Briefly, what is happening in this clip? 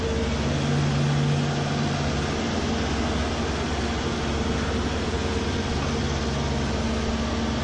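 Skid-steer loader's engine running steadily while its bucket tips out a load of sawdust bedding.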